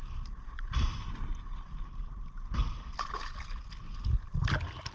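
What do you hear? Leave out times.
Water sloshing, splashing and gurgling around a waterproof action camera as a spearfisher swims between the surface and just below it, with many irregular knocks and muffled underwater rumbles and a few brief gurgling squeals.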